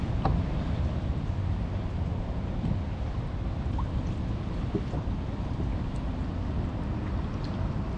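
Wind buffeting the microphone over water lapping against a kayak on open bay water: a steady low rush with no distinct events.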